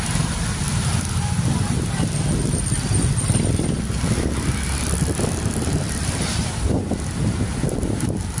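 Steady riding noise from a moving motorcycle: a low rumble of wind on the microphone mixed with engine and road noise.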